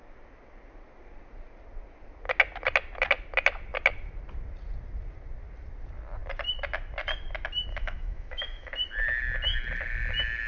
Wharton State Forest, NJ, USA - Bogs of Friendship, Part Two
This was the first field recording I attempted to make. Located in the pine barrens of New Jersey, this series of small ponds was hyperactive with frog activity. The cast of characters include: Pine Barrens Tree Frogs, Spring Peepers, Fowler's Toads, Southern Leopard Frogs, & Carpenter Frogs, and a nice piney wind. Microtrack recorder used with a pair of AT3032 omnidirectional mics.
Chatsworth, NJ, USA, 1 May, 20:00